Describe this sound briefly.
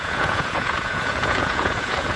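ATV engine running steadily while riding along a paved road, heard from aboard the vehicle.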